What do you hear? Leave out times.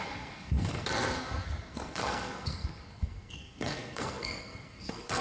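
Squash rally on a glass court.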